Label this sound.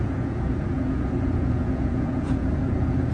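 train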